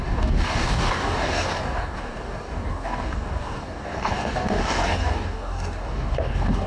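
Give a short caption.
Water splashing in several bursts beside a kayak, with sharp clicks and knocks against the hull, over a steady low rumble.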